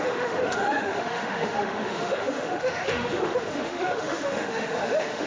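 Several voices talking at once, indistinct and overlapping.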